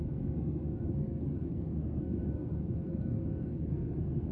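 Cabin noise of a Boeing 737-800 airborne just after takeoff: the steady low roar of its CFM56-7B turbofan engines and the air rushing past the fuselage, with a faint steady whine above it.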